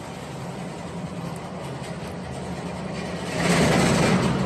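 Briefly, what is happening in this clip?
Scrap metal shredding line running on engine aluminum scrap: a steady mechanical hum and grind.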